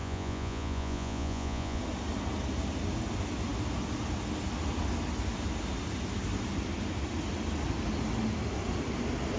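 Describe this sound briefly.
Munich U-Bahn trains running along an underground platform. First an older Type A train rumbles past while its motor whine rises in pitch.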